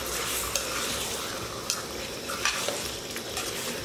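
Fish pieces in masala gravy sizzling in a steel pan while being stirred with a ladle, the ladle clicking against the pan a few times.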